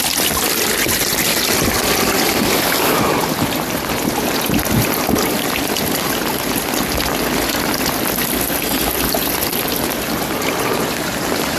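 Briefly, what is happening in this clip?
Mountain water trickling and running over wet rock.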